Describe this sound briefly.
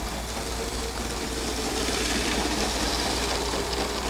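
Lego high-speed passenger train running laps on plastic track: the steady whir of its electric motor and wheels, swelling louder several times as the train passes close by.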